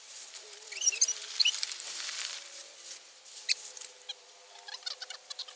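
Aerosol spray-paint can hissing for about three seconds, then stopping, with birds chirping throughout. Light ticks and rustles near the end as paper sleeves are handled.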